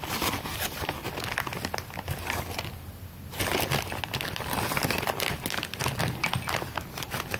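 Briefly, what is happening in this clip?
Cloth rustling and brushing right against the microphone: a sweatshirt sleeve rubbing as the arm moves, with scattered small clicks from hands working on a distributor's advance springs.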